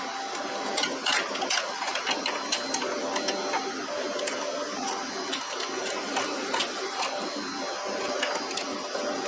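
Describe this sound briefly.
Socket ratchet clicking in scattered short runs as loose bolts on a zero-turn mower's steering linkage are tightened, over a steady hum.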